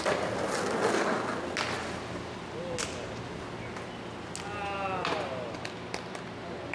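A group of men's voices calling out in celebration, one long falling shout about four and a half seconds in, over sharp slaps and clacks: a high-five slap near the start and skateboard clacks on the pavement.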